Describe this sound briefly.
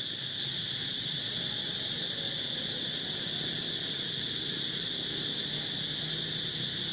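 Steady high-pitched insect drone, an unbroken buzzing chorus that holds level throughout.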